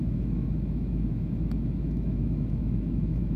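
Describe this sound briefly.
Steady low rumble inside the cabin of a Boeing 737-800 in flight: CFM56 engine noise and airflow heard from a window seat behind the wing.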